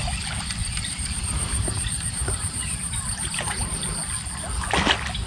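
A hooked snakehead splashing at the surface as it is drawn toward the bank, with one louder splash about four and a half seconds in. Low wind rumble on the microphone underneath.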